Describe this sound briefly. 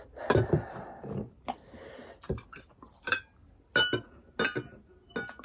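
Metal fork and spoon clinking and scraping against ceramic plates: a string of separate sharp clicks, several of them ringing briefly.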